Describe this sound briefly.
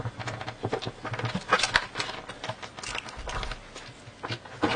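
Knocks, clicks and rubbing from hands, a clamp and a wooden jig being worked against a plastic bucket.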